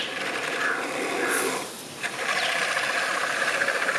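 Hydraulic pump of a 3D-printed 1/16-scale model excavator running with a steady buzzing whir while the boom and bucket move. The whir dips about two seconds in and picks up again.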